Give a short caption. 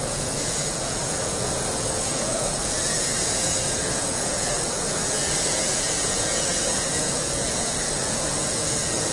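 Steady, hissy crowd noise from many people walking through a large hall, with no clear voices standing out.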